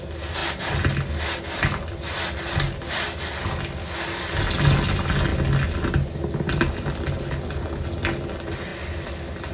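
A large foam sponge full of thick soapy lather squeezed and kneaded in gloved hands: wet squelching with dense crackling of the suds, busiest and loudest around the middle, quieter for the last few seconds.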